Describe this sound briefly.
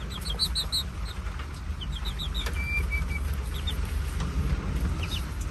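Young chicks peeping in quick runs of three to five short high notes, several times over, while they peck at a corn cob, over a low steady rumble.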